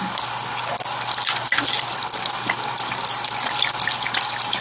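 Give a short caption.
A thin stream of water from a bathroom sink faucet trickling and splashing into the basin, with many sharp, irregular clicks as a cat laps at the running stream.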